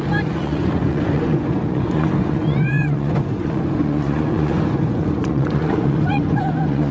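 Jet ski (WaveRunner) engine idling with a steady, even hum; no revving.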